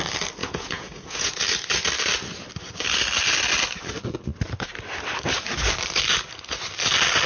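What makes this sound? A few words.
Velcro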